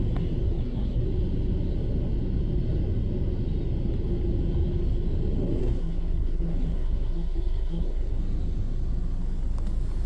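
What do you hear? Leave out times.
Steady low engine rumble on an airport apron, heard from inside a vehicle's cab.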